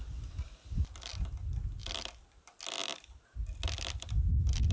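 Copper wire being tightened round a timber corner post with a hand wire-tensioning tool: about five short scraping, crunchy rasps a little under a second apart, over low rumbling on the microphone, all cutting off abruptly near the end.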